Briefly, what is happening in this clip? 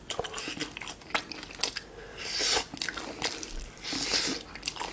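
Close-miked eating of grilled chicken skewers: meat bitten off the skewer and chewed, with many short mouth clicks and smacks.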